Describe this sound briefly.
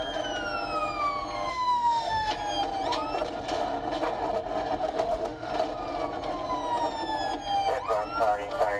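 Police car siren wailing through a pursuit.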